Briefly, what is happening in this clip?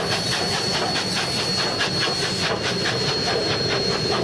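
Union Pacific 844, a 4-8-4 steam locomotive, working past with rapid, even exhaust chuffs. The chuffs grow louder as it approaches and stay loud as it goes by, with a steady high whine over them.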